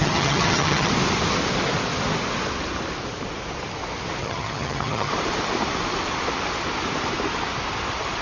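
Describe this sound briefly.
Wind buffeting the microphone over the steady wash of surf.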